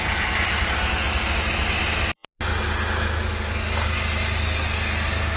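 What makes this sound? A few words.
background noise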